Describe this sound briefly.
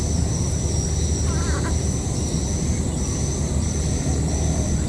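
Outdoor ambience.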